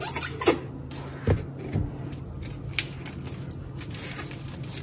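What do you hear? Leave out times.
Clear plastic wrap being pulled and torn off an acrylic display case and bunched up in the hands.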